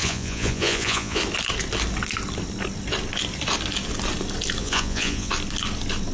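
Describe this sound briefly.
Close-miked eating: chewing mouthfuls of luchi (puffed deep-fried flatbread) dipped in paneer curry, with many irregular sharp wet mouth clicks and crunches.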